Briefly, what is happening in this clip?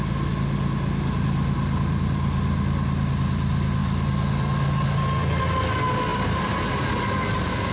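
A diesel train approaches, its locomotive engine drone growing steadily louder.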